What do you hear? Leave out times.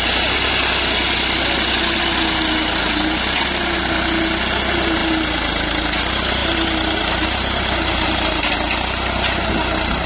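Fiat 480 tractor's three-cylinder diesel engine running steadily as it pulls a tine cultivator through the soil.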